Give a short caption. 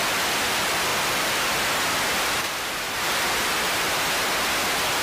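Loud, steady hiss of analog television static from a CRT set showing snow on a dead channel.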